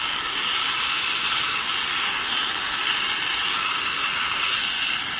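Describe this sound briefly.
Handheld gas torch hissing steadily as its flame singes the remaining down and pinfeathers off a freshly plucked drake.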